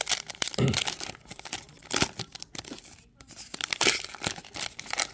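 Foil wrapper of a trading card pack being torn open and crinkled, crackling in several short spells.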